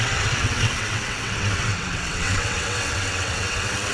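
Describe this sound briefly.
Racing kart engines at race pace, their pitch repeatedly rising and falling as the revs climb and drop.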